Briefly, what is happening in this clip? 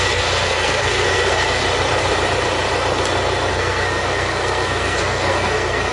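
Truck engine idling steadily.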